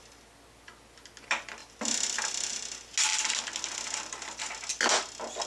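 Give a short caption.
Screws being worked out of an SGI Octane circuit board with a hand screwdriver.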